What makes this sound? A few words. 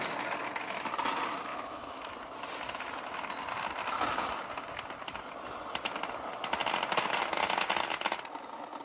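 marbles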